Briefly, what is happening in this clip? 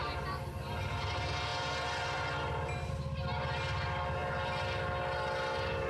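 Illinois Central diesel locomotive sounding its multi-chime air horn in long held blasts as it approaches and passes.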